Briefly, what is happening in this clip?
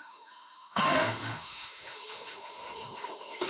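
Hot ghee tadka of browned onion and cumin seeds hitting the cooked dal in a pressure cooker pot.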